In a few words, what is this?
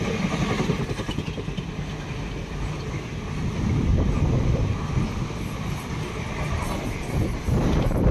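passing train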